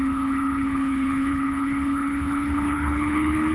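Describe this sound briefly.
Yamaha YZF-R6 sportbike's inline-four engine heard onboard, its revs rising and falling through the gears.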